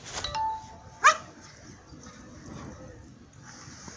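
A Pomeranian puppy gives one short, sharp yelp about a second in, falling in pitch; it is the loudest sound, and a brief high steady tone comes just before it.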